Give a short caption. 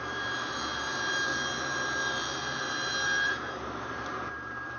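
Table saw running with a steady whine, cutting 6 mm dados across plywood drawer sides with the stock fed on the miter gauge.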